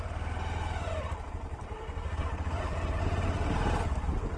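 Motorcycle engine running under way on a bumpy dirt track, its pitch rising and falling with the throttle and growing louder toward the end.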